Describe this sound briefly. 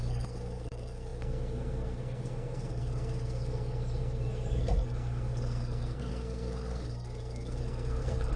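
Outdoor live-cam ambience.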